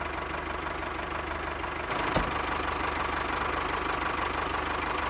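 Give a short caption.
Miniature DIY tractor's motor running steadily while towing a disc harrow.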